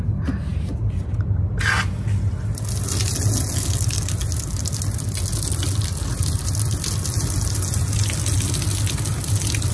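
Overhead rain shower head running, water spraying down and splashing onto a person standing under it; the spray sets in about two seconds in and then runs steadily. A steady low rumble lies underneath.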